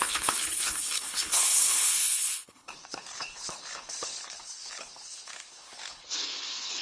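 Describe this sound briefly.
Pressurised propane hissing out of the loosened brass fuel-line fitting on a LEHR 2.5 hp propane outboard, with rapid clicking.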